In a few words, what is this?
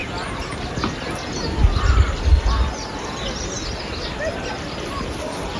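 birds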